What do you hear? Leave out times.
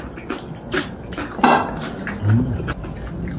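Chopsticks and a spoon clinking and tapping against ceramic plates and bowls during a meal: scattered sharp clinks, a few louder than the rest.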